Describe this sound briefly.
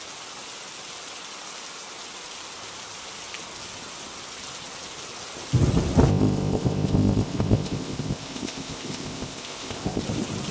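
Heavy rain falling steadily on a tin roof.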